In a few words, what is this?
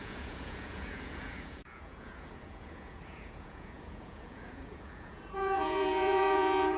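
train horn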